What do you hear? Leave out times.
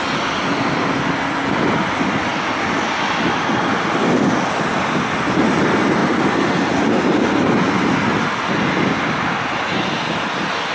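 Airbus A380 climbing away after takeoff: a steady rumble from its four Engine Alliance GP7200 turbofans at climb power.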